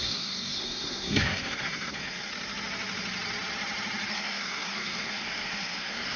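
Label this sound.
hole saw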